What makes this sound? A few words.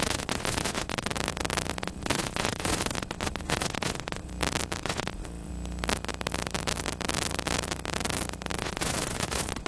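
static noise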